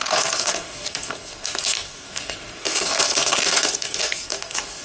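Plastic parts bags and bubble-wrap packaging crinkling and crackling as they are handled. There are two bouts of crackling with a short lull near the middle.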